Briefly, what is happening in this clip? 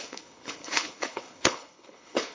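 Hard plastic VHS clamshell case being handled, opened and the videocassette lifted out: a series of sharp plastic clicks and clacks.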